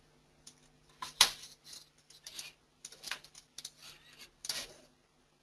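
Irregular clicks and taps of a computer mouse and keyboard, about a dozen, the sharpest about a second in, over a faint steady electrical hum.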